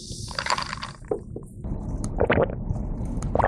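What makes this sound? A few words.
carbonated drink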